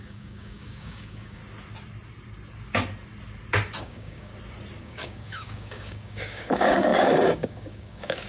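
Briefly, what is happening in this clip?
Hard clicks and knocks of a clay coaster being handled on a wooden tabletop.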